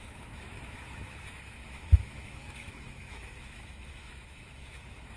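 Steady low rush of water and wind on a camera mounted at a moving boat's bow, with one sharp thump a little over one and a half seconds in.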